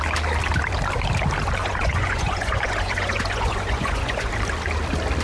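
A small shallow stream trickling and babbling over stones and grass stems between snow banks: a steady gurgle full of small splashes.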